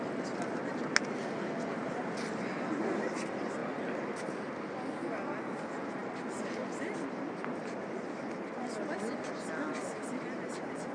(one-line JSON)
{"title": "Inside Leviathan (Anish Kapoors installation for Monumenta 2011)", "date": "2011-05-16 18:01:00", "description": "Walking into the monster, people clapping and whistling to investigate (non)echoes.", "latitude": "48.87", "longitude": "2.31", "altitude": "53", "timezone": "Europe/Paris"}